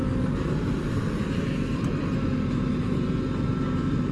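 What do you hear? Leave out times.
JCB 3DX backhoe loader's diesel engine running steadily under working load while the backhoe arm swings down and digs, with faint thin higher tones over it.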